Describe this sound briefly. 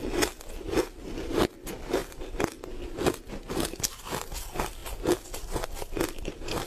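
Close-miked chewing of crumbly frozen food: dense, crisp crunching with a steady chewing rhythm throughout.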